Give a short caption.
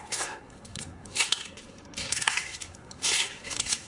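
Dry, papery onion skin being peeled off by hand on a cutting board: scattered crackles and rustles with light knocks against the board.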